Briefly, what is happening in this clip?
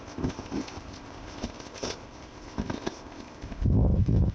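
Plastic fish bag crinkling and crackling as it is handled and untied, with water sloshing and low, uneven bursts of handling noise on the microphone.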